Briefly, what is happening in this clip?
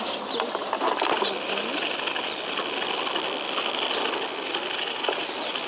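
Outdoor ambience with a few sharp clicks.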